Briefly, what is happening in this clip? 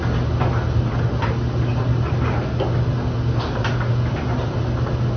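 LG DLE7300WE clothes dryer running, its drum tumbling a load of bed linens with a steady low hum. Irregular light ticks and knocks come from the tumbling load.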